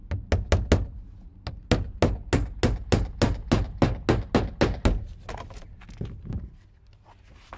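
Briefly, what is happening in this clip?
Claw hammer driving roofing nails through an eaves support tray into a fascia board.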